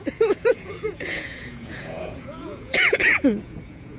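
People laughing in quick short bursts, then a single loud cough about three seconds in. The coughing comes from the burn of an extremely hot pepper-coated peanut.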